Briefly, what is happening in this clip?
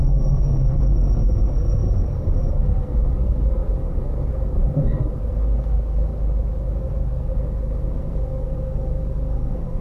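Car heard from inside the cabin: engine and road rumble as the car slows to a stop.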